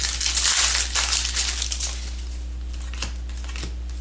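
Foil wrapper of a football trading-card pack crinkling and tearing as the pack is opened and the cards slid out, loudest in the first second, then a few light clicks of the card stack being handled. A steady low electrical hum runs underneath.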